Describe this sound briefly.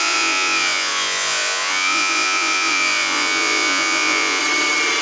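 Oregon CS1500 corded electric chainsaw cutting through a log: a steady high motor whine that dips in pitch several times as the chain bogs under load.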